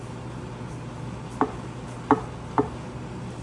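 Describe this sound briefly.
A metal spatula clicking against the bottom and sides of a glass baking dish while cutting through a pan of brownies.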